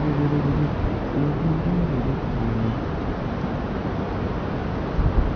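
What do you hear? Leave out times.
Steady rushing noise of wind blowing over the microphone, mixed with the rush of the snowmelt river below.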